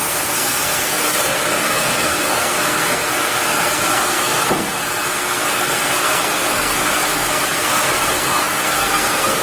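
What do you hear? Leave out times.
Band-saw headrig and its carriage machinery running steadily with a constant whine and hum.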